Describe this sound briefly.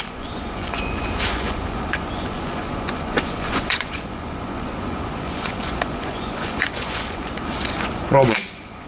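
Sharp clicks and snaps from a 12-gauge shotgun with a .223 chamber insert, loaded with a cartridge that holds only a primer and no powder.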